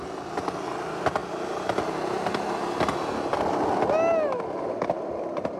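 Skateboard wheels rolling fast over pavement, a steady rumble with sharp clicks every half second or so. It grows a little louder toward the middle. A single drawn-out voice call comes about four seconds in.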